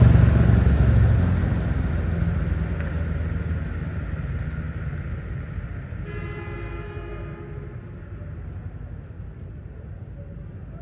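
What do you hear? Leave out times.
Road vehicles passing by one after another.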